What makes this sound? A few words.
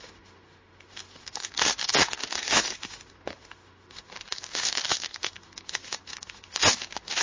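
pack wrapper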